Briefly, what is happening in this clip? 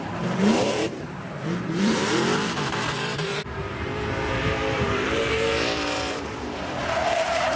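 Drift cars sliding sideways at full throttle, their engines revving up and down at high rpm over the squeal of spinning tyres, across several passes.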